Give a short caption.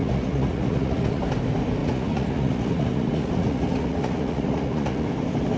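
Two MÁV class M41 (418) diesel-hydraulic locomotives working in tandem at the head of a passenger train.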